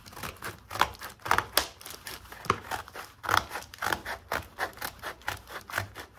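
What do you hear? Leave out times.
Scissors cutting along the edge of a plastic poly mailer in a quick run of snips, the plastic film crinkling.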